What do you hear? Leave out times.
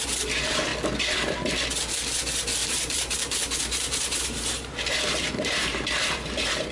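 A shaker bottle of everything bagel seasoning being shaken over cut potatoes in a bowl.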